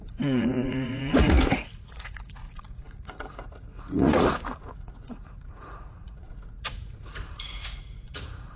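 A low held tone lasting about a second, cut off by a loud thunk; a second heavy thud about three seconds later; then faint light clicks and ticks near the end.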